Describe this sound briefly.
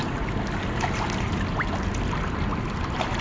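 Pool water splashing and lapping as a swimmer does breaststroke, with many small scattered splashes over a steady soft wash of water.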